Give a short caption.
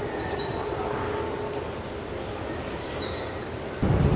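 Birds chirping in short, high, repeated calls over open-air background noise.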